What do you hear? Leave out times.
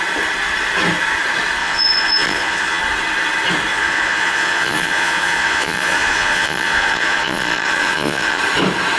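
LMS Ivatt 2MT 2-6-2 tank engine pulling away with a freight train: its exhaust beats start slow and quicken steadily over a constant hiss of steam.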